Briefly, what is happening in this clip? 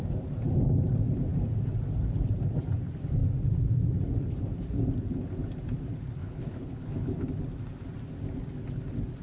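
Thunderstorm.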